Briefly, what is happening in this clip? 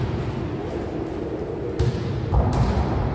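Basketballs bouncing on a sports hall floor as several children dribble, the thuds echoing in the large hall.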